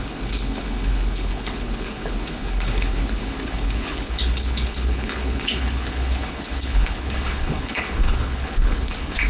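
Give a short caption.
Beer-battered smelt frying in hot oil in a cast-iron skillet: a steady sizzle with scattered crackles and pops.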